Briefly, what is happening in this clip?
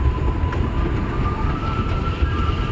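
Amusement-park toy train running, heard from aboard as a steady low rumble.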